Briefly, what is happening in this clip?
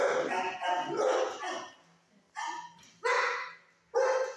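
Dogs in a shelter kennel barking over and over, in loud bursts with only brief pauses throughout.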